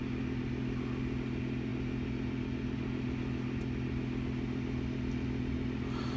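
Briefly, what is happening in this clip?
A steady, quiet low hum, from a machine or electrical source in the room.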